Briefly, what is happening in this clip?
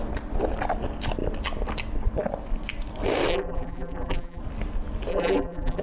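Close-miked mukbang eating.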